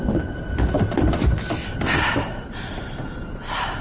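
Tense, quiet film soundtrack: scattered soft knocks and creaks with a faint steady high tone under them, and two short, sharp breaths, one about halfway and one near the end.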